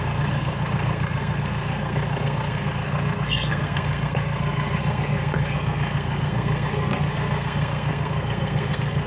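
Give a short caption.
An engine idling steadily.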